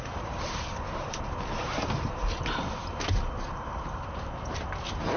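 Knocks and clatter of things being handled on a small fishing boat, with one heavier thump about three seconds in, over a steady low background rumble.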